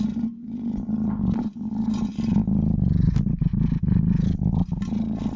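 A cat purring loudly right at the microphone: a steady low rumble throughout, with short scratchy rustles of fur and paws against the glass jar.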